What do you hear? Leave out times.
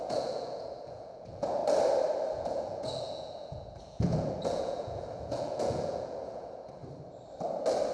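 Racketball rally in a squash court.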